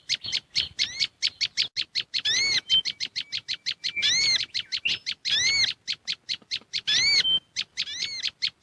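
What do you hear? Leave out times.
Mixed bird-lure recording of agitated small songbird calls, billed as prenjak lumut combined with mangrove whistler (kancilan bakau) and spiderhunter (sogok ontong): fast high chipping throughout.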